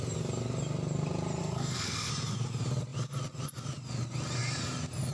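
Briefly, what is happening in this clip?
Handheld electric aspirator blower running steadily in vacuum mode with its dust bag fitted, sucking dust from inside a desktop computer case. Its level dips briefly.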